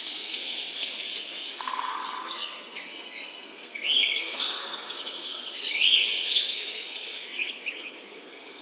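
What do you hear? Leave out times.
A chorus of songbirds singing and calling over each other: rapid trills and runs of repeated chirps, with a few short lower calls now and then.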